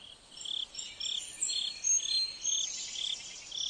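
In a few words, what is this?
cricket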